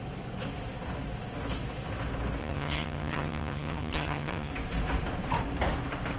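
Electric garage door opener running, its drive arm moving a one-piece wooden tilt-up garage door, with a steady motor hum and light clicking and rattling from the door hardware.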